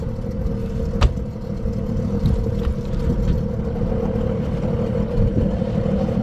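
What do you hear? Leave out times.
A boat's motor idling steadily.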